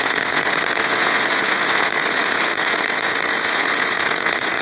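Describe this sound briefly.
MIG (gas metal arc) welding arc crackling steadily as a bead is run on steel plate at a deliberately too slow travel speed.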